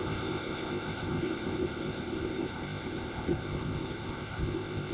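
Small benchtop wind tunnel's fan running at a steady speed: a constant rush of air with a steady hum.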